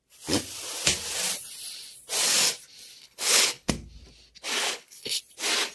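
Rubber balloon being inflated in short rhythmic puffs of air, about one a second, with a sharp knock about four seconds in.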